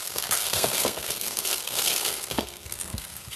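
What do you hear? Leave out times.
Clear plastic shrink wrap crinkling and crackling as it is peeled off a DVD case by hand, with small clicks of the plastic case being handled.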